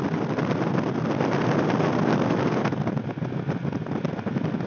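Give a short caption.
A bass boat running across a lake at speed: wind rushes over the microphone and the outboard motor drones steadily underneath, with the hull rushing through the water.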